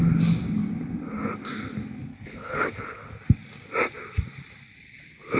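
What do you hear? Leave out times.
A person's breathing and sniffing close to the microphone, with scattered steps and a couple of short, dull knocks.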